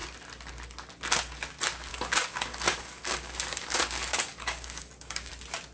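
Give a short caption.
Scissors snipping through a plastic pouch of folded seasoned laver sheets: many short, irregular snips with the plastic crinkling, a few louder than the rest.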